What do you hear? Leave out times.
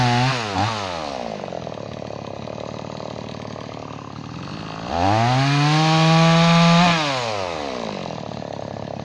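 Gas chainsaw bucking a red oak log into blocks.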